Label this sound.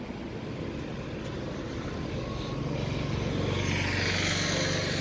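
train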